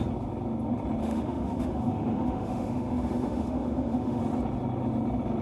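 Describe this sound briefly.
Zigzag embroidery sewing machine running steadily at speed as it stitches.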